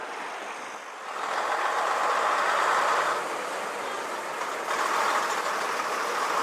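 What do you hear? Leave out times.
Diesel engines of vintage London double-decker buses running at a stop and pulling away close by, along with street traffic noise. The level swells and falls several times as the buses move.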